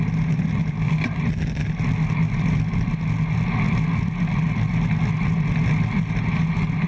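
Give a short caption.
Steady wind rush and road rumble picked up by a handlebar-mounted GoPro on a racing road bike at speed.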